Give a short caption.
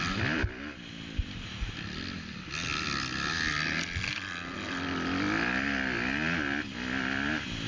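Honda CRF250R single-cylinder four-stroke motocross engine heard onboard while racing, its revs repeatedly climbing and falling off as the rider works the throttle through the track.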